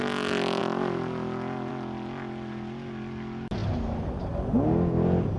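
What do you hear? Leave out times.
Trophy trucks' V8 engines at racing speed, one after another, their pitch sweeping up and down as they rev through the gears and go by.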